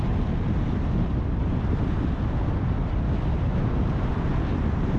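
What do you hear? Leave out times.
Steady wind rumble buffeting a microphone mounted on the hood of a moving car, mixed with the car's tyre and road noise as it drives along a city street.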